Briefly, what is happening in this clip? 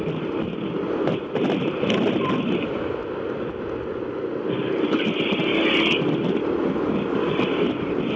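Steady wind and road noise of a motorcycle riding along a street, with no voices.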